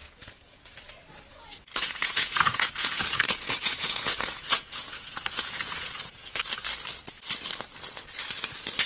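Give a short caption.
Hands crushing and crumbling paste-covered dry floral foam: a dense run of crackly crunching and crumbling with many small sharp snaps.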